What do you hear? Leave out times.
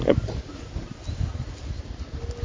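A donkey grazing close up, cropping and chewing grass, heard as irregular low crunching and rustling.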